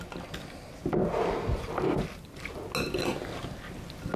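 Slotted serving spoon tossing a dressed chopped salad in a glass bowl: the spoon knocks against the glass about once a second over the wet rustle of the vegetables, one pair of knocks near the middle ringing briefly.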